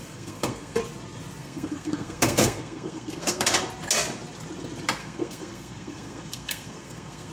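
Stainless-steel pots and a pot lid being handled, giving a string of irregular metal clanks and knocks; the loudest comes about two seconds in.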